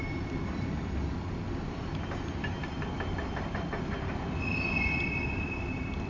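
Freight train's covered hopper cars rolling past with a steady low rumble. A quick run of light clicks comes around two and a half seconds in, and a high steel-wheel squeal rises about four seconds in and holds for about a second and a half.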